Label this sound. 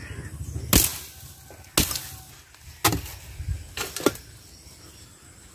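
knocks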